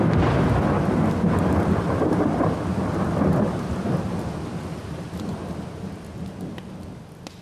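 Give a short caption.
A deep, loud rumbling roar. It eases off.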